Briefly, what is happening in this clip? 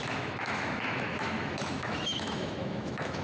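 Table tennis rally.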